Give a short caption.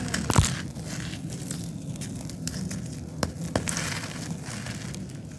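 Dry, gritty concrete discs crumbling and crunching in the hands, with loose grit and powder trickling through the fingers. Sharp crackles are scattered throughout.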